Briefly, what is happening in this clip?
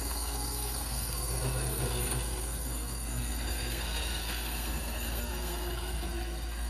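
Lionel model train running around a loop of metal track: a steady whir from the locomotive's motor and wheels, with a constant low hum underneath.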